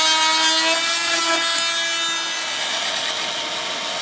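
A power drill runs with a steady whine as it bores into the end of a painted wooden pilaster board, and stops about two seconds in. Then a random orbital sander runs on the edge of a board, a steady, noisier sound.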